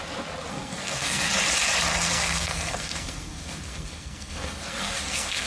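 Wet cleaning-powder paste being squished and squeezed by hand: a soft, faint wet hiss that swells about half a second in and eases off, with a few small crackles near the end.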